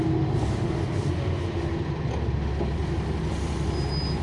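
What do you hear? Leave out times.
Cummins ISL9 diesel engine of a NABI 40-ft transit bus, heard from inside the bus.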